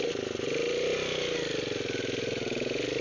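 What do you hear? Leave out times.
Trials motorcycle engine being ridden over a forest trail, its revs rising and falling with the throttle.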